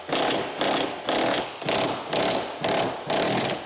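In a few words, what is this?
impact wrench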